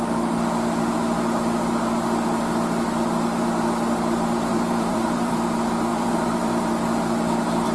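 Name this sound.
motor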